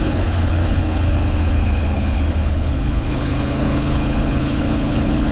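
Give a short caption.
Triumph Tiger 900 Rally Pro's three-cylinder engine running under a rider on the move, its pitch rising and falling several times as the throttle and revs change, over a steady rush of wind.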